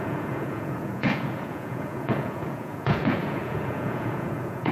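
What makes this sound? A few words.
fireworks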